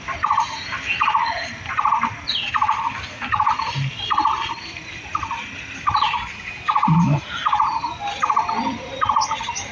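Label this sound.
bird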